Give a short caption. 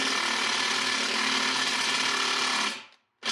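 Cordless impact driver hammering a combined drill-and-tap bit into a weld-filled bolt hole in a steel axle housing.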